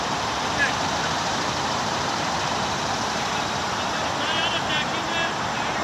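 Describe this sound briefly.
Steady outdoor background noise with distant voices from the field.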